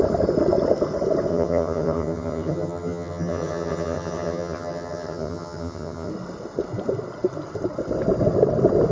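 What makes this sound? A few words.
bubbles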